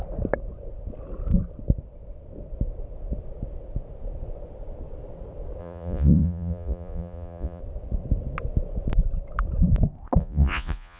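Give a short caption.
Creek water heard from a camera held underwater: a muffled low rumble and gurgle with scattered knocks and clicks.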